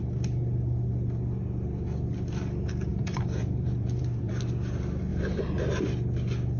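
Small handling sounds: light clicks and crinkling of plastic sticker packets as hands move nail pieces around a practice hand, with a short knock about five and a half seconds in, over a low steady electrical hum.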